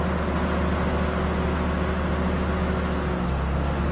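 Rough terrain container handler's diesel engine running steadily under load as its boom and spreader are raised, with a thin high squeal near the end.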